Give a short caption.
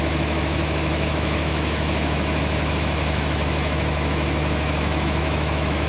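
Band sawmill running steadily while its blade cuts lengthwise through a large trembesi (rain tree) log: a constant loud machine hum with a steady low drone.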